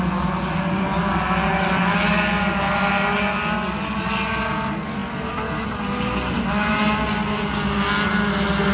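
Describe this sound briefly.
Several dirt-track stock cars running laps on the oval, their engines rising and falling in pitch as they go around and pass, over a steady low drone.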